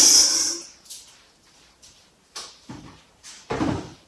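A kitchen trash bin is opened with a loud sliding clatter that fades over about a second. Two softer knocks follow near the end.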